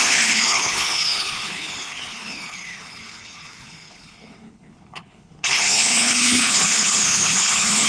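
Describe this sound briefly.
Handheld angle grinder with a sanding disc running with a steady whine.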